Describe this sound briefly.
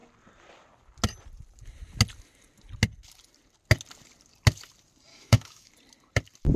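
A long-handled hand tool chopping into frozen, ash-covered ground.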